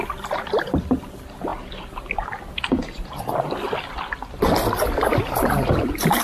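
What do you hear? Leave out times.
Kayak paddle strokes in calm water: blades dipping and pulling.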